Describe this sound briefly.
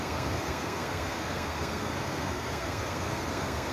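Heavy rain pouring down steadily, a dense even hiss that neither builds nor breaks.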